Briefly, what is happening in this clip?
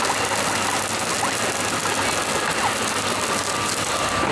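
Automatic fried rice machine cooking egg fried rice: a steady mechanical hum and clatter.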